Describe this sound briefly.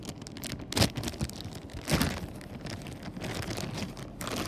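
Plastic Happy Meal toy bag crinkling and tearing as it is ripped open by hand.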